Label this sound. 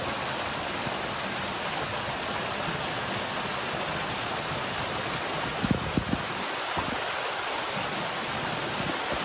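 stream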